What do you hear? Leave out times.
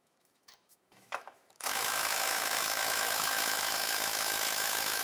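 A power ratchet on a 14 mm socket running out the four wheel bearing bolts.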